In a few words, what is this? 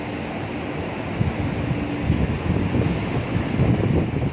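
garage ambience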